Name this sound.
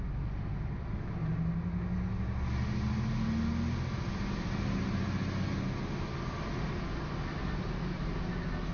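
truck engine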